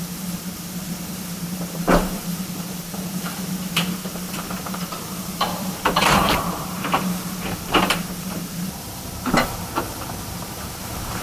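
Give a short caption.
Knocks and clunks of a car door and cabin fittings being handled as someone settles into the driver's seat.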